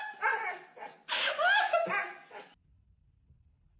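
A dog vocalizing in a run of short pitched calls, each rising and falling in pitch, that stops a little before three seconds in.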